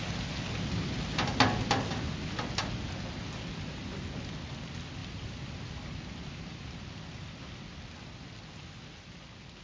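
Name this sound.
ambient noise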